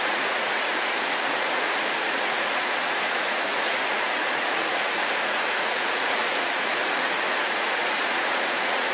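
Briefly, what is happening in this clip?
Steady rain falling, an even hiss that holds at one level without breaks.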